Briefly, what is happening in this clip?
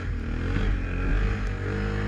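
Can-Am Renegade 1000 ATV's V-twin engine running under throttle through snow, revving up and down with its pitch rising and falling.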